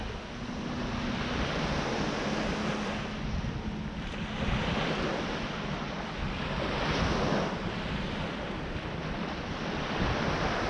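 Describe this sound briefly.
Gentle ocean surf washing on a sandy beach.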